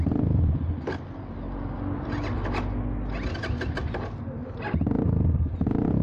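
Asian Beast dirt bike's engine running at low, steady revs while the bike rolls slowly, with a few sharp knocks.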